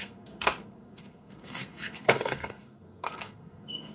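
Ice cubes dropping one after another into a clear plastic cup of coffee: about half a dozen separate clinks and knocks.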